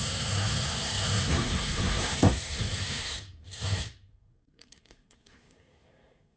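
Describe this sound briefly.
Cordless drill spinning a bimetal hole saw through plywood, a steady motor hum under a loud gritty cutting hiss.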